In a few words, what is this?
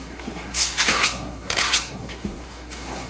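camera shutter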